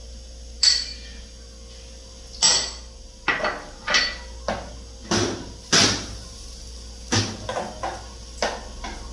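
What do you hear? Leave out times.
A metal spoon clinking and tapping against a small saucepan as crushed garlic is scraped off into it and stirred: irregular sharp clinks.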